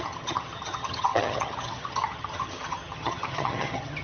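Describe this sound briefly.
Dog lapping water from a plastic bowl: a run of small, irregular wet laps and drips.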